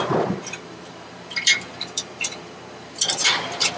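Thin sheet-metal heat shield of a catalytic converter scraping and clinking against the pipe as it is fitted back into place by hand. A scrape comes at the start, a few light ticks follow in the middle, and a quick run of clinks and scrapes comes near the end.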